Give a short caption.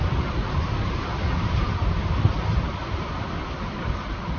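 Strong storm wind gusting and buffeting the microphone: a heavy, unsteady low rumble over a steady rushing hiss.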